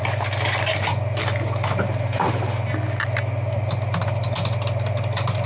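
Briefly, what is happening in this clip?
Trading cards and their packaging handled on a tabletop: scattered sharp clicks and taps.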